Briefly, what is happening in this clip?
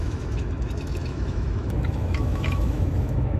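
Keys jingling.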